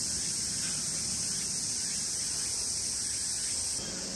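A steady, high-pitched chorus of insects chirring outdoors at dusk.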